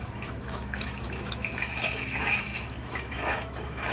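Close-miked wet chewing and mouth sounds of a mukbang eater eating, in irregular moist clicks and smacks over a steady low hum.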